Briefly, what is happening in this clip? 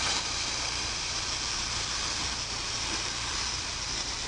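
Lotos Cut40D air plasma cutter, set to 30 amps, cutting 1/8-inch aluminium tread plate. The arc starts with two sharp cracks.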